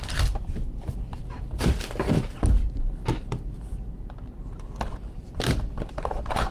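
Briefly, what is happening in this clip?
Hands tearing open the wrapping of a Bowman's Best baseball card hobby box and handling the cardboard: irregular tearing and crinkling rustles with sharp little clicks and taps, fairly faint.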